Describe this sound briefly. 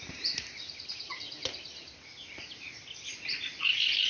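A small songbird singing in several separate phrases of quick repeated notes, with quieter gaps between them.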